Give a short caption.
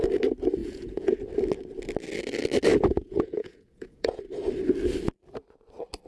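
Close handling noise on a small action camera.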